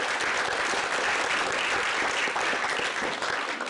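Audience applauding, loud and steady, beginning to die down near the end.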